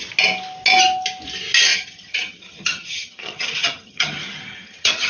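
Metal dog food bowls clanking and clinking in a series of sudden knocks, one ringing on briefly about half a second in.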